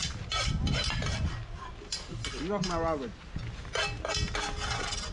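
A spoon stirring and scraping in a cooking pot: a quick, uneven run of scrapes and clinks.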